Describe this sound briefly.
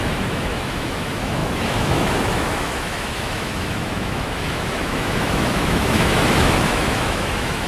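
Ocean surf washing onto a sandy beach.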